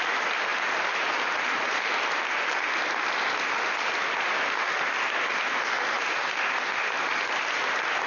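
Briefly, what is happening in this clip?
Audience applauding steadily, a long unbroken round of clapping.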